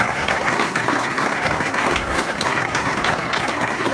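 A room full of people applauding: dense, steady clapping from many hands.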